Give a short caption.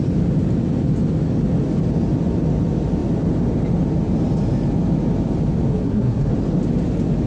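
Jet airliner cabin noise: a steady, even low rumble with a faint steady hum over it.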